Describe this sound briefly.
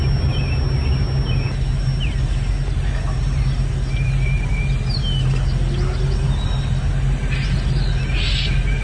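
CSX diesel freight locomotives idling with a steady low rumble, with birds chirping now and then.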